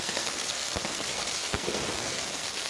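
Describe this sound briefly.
A huge barrage of firecrackers and fireworks going off together: dense, non-stop crackling and popping of rapid bangs, with spark fountains and aerial shells firing at once.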